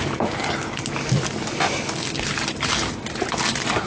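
A chocolate bar's wrapper, paper sleeve and foil, crinkling faintly as it is unwrapped, with a few scattered crackles.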